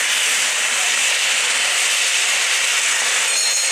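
Steam steadily hissing out of the Tkt48 steam tank locomotive's running gear, low around the cylinders and driving wheels.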